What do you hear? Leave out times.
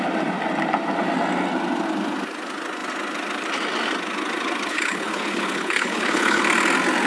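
Steady engine-like running sound of a homemade model tractor.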